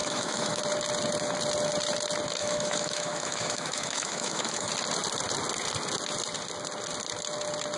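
Large brush-pile bonfire of dry branches burning, with irregular sharp crackles and pops from the wood over a steady hiss.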